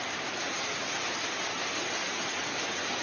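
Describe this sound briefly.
Steady rain falling on a garden, hissing on wet paving, grass and leaves.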